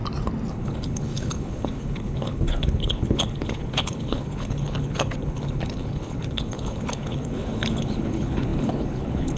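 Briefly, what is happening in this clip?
Close-up mouth sounds of chocolate being bitten and chewed.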